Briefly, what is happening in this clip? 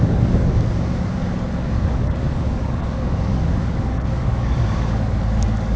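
A steady low engine hum over a low rumble.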